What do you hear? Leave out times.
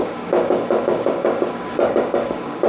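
Whiteboard marker writing on a whiteboard: a quick, irregular run of short taps as the pen tip strikes and lifts off the board stroke by stroke.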